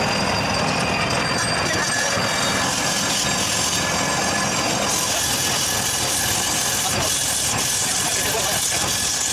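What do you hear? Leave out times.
Wood lathe running steadily while a hand chisel cuts into the spinning wooden workpiece, giving a continuous rough, scraping machine noise.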